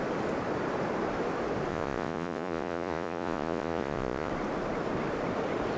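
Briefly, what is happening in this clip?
Steady rush of fast river water through a rapid.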